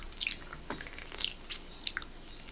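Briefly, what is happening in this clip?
Close-miked wet mouth sounds for ASMR spit painting.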